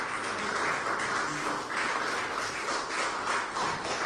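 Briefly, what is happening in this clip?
Audience applauding: a dense patter of many hands clapping.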